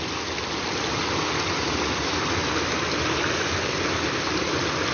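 Steady rushing of water pouring into a concrete fish pond, churning white at the inlets.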